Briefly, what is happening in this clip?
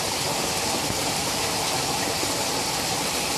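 Steady rush of running water in a koi pond, an even sound without distinct splashes.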